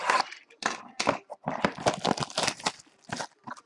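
Clear plastic shrink wrap being torn and crinkled off a sealed box of trading cards: a run of irregular crackling rips and crinkles.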